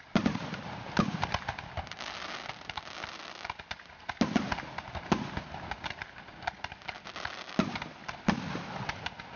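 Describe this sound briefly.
Fireworks display: rapid bangs of shells and ground-fired comets going off in volleys.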